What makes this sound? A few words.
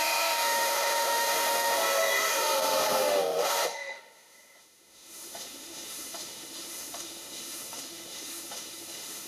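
steam locomotive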